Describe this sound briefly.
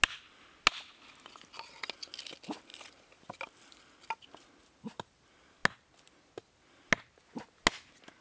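Hatchet chopping a short log on a wooden chopping block, splitting off kindling: dozens of sharp chops at an uneven pace, some close together in pairs.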